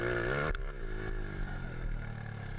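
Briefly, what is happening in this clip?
Honda ATC 70 three-wheeler with a swapped-in 140cc four-stroke engine being ridden hard, revving up and down through its four-speed gearbox.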